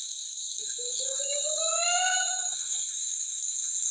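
Steady, shrill forest insect chorus droning at several high pitches. About a second in, a rising tone with overtones sounds for about two seconds over it.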